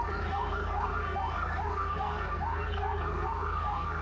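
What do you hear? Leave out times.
Emergency vehicle siren in a fast yelp.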